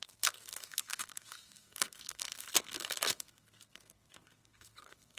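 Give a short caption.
Plastic packets of soft modelling clay crinkling and tearing open in two bursts, one per packet.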